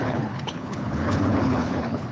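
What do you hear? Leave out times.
Nissan Xterra SUV engine revving up and down as it crawls through a rocky creek and climbs out.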